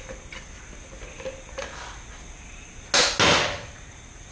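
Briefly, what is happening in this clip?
Scattered clicks and rattles of a metal dual-cartridge caulk gun being handled and its plunger rod worked.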